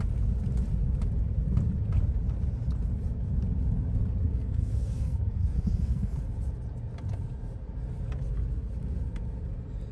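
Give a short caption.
Inside the cabin of a Ford Bronco driving along a dirt trail: a steady low rumble of engine and tyres, with occasional light knocks from the rough track.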